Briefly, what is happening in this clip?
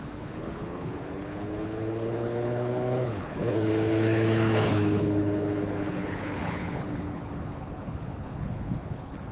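A motor vehicle passes close to a moving bicycle.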